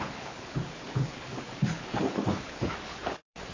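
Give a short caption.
Footsteps thudding irregularly on carpeted stairs as someone comes down them.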